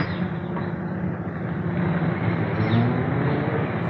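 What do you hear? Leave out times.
Vintage car engine running.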